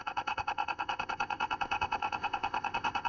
Malmö, Sweden - Red light signal
A classical sound of red light signal for pedestrians, in Sweden.
17 April 2019